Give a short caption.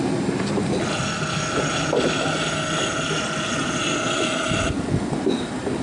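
Outdoor background noise: a steady low rumble.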